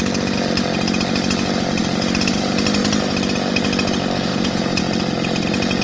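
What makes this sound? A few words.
chainsaw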